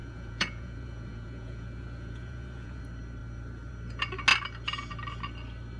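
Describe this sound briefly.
Ceramic dishes and small sauce bowls being set down and moved on a table: scattered clinks and knocks.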